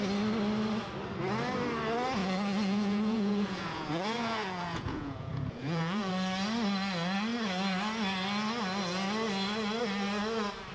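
A 65 cc two-stroke motocross bike ridden hard, its engine revving up and dropping back with throttle and gear changes: several quick climbs in pitch in the first half, then a held, wavering rev for the last few seconds.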